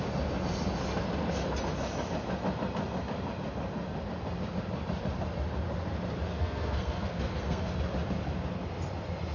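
Freight train flatcars rolling past at close range: a steady rumble of steel wheels on rail, with scattered wheel clicks.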